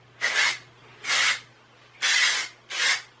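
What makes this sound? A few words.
hairspray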